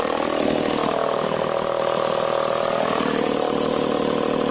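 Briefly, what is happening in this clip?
Homelite Super XL two-stroke chainsaw running after standing unused for weeks.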